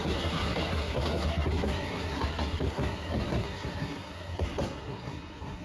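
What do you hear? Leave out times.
Rapid Marine Liner electric train (JR West 223-5000 series cars with a JR Shikoku 5000 series cab car) passing close by, its wheels clattering over the rail joints.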